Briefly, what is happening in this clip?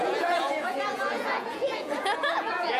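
Group chatter: several boys and men talking over one another, with no single clear speaker.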